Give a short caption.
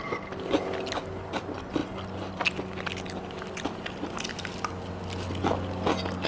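A person chewing and eating food close to the microphone, with scattered short clicks and scrapes of a fork against a plate.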